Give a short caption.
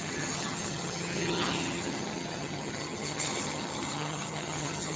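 Road traffic dominated by a car-carrier truck driving past, its diesel engine giving a steady low hum over tyre and road noise.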